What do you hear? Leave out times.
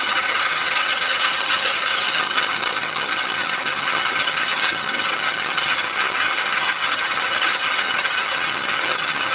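Gas torch flame hissing steadily as it melts gold in the crucible of a homemade vertical centrifugal casting machine.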